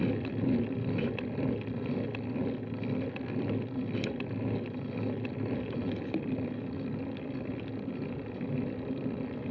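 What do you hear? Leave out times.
Steady rumbling riding noise from a bicycle climbing slowly on a steep road, picked up by a bike-mounted camera, with scattered light ticks.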